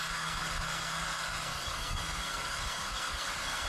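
Handheld hair dryer running steadily, a constant rush of blown air with a faint high whine, drying wet chalk paste on a silkscreen transfer.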